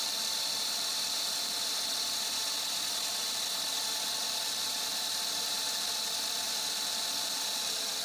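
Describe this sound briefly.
Smarty AT-300 lathe's belt drive and spindle running at close to 2000 rpm, driven by a 750 W three-phase motor on a VFD, with a steady high whine.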